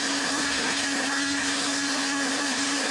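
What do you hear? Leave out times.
Steady electric motor drone.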